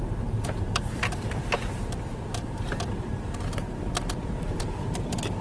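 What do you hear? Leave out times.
Heard from inside a car driving slowly: a steady low rumble of engine and road noise, with frequent small clicks and ticks.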